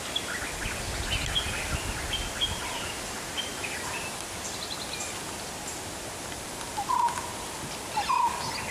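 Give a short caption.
Wild birds calling over faint outdoor background noise.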